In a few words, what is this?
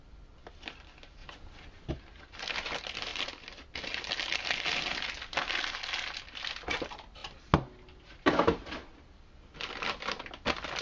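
plastic bag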